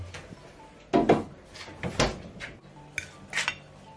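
Dishes clattering as a meal is dished up: a cooking pot and serving spoon knocking against a plate and a metal baking tray, about half a dozen separate clinks and knocks.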